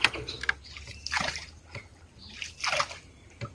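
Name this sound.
paddle splash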